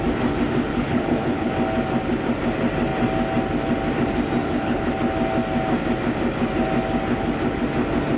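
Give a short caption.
Diesel locomotive engine running steadily at a constant pitch.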